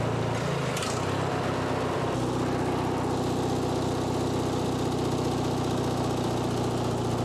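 Craftsman 19.5 hp riding mower engine running while its carburettor mixture screw is adjusted. The engine speed sags about half a second in, picks back up and then holds steady; the mixture was probably too lean.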